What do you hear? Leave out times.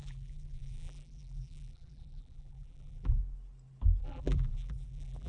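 A hooked fish splashing at the water's surface beside a kayak in several short bursts.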